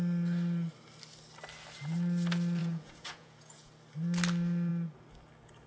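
Mobile phone vibrating with an incoming call: three steady low buzzes, each just under a second long, about two seconds apart.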